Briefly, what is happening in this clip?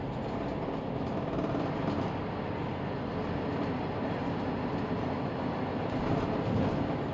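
Mercedes-Benz Citaro C2 city bus running in service: a steady engine drone with road and drive noise, heard from on board.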